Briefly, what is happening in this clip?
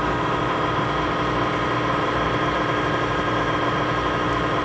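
Steady mechanical hum of aquarium filter pumps, with several held tones.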